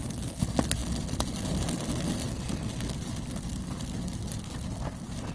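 Small open fire of pine needles and brush burning faintly, with a few sharp crackles a second or two in.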